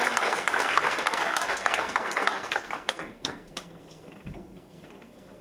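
Audience applauding, strong at first and dying away about three seconds in, with a few last scattered claps after.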